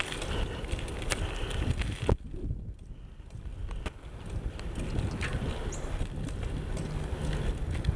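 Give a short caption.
Wind buffeting the microphone, with a running stream of small rattles and knocks from a bicycle being ridden.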